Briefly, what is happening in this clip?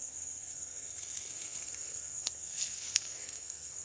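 Insects droning steadily at a high pitch.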